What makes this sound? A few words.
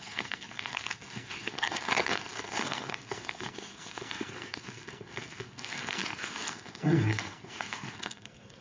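paper packaging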